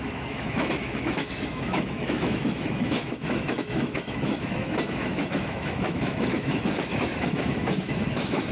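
Green Line Express passenger train running along the track, wheels clattering over the rail joints with many irregular clicks over a steady rumble, heard from an open coach doorway.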